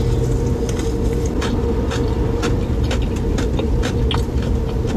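A person chewing a mouthful of soft donut, with faint scattered mouth clicks, over a steady low hum inside a car's cabin.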